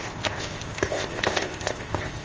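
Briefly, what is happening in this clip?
A hand squishing and kneading a thick, wet spice marinade in a plastic bowl: irregular soft squelches and small clicks.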